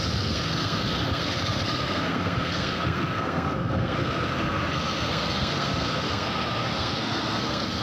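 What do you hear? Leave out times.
Steady vehicle noise from riding close behind a Mercedes-Benz intercity bus: engine and road noise, with a thin steady whine throughout.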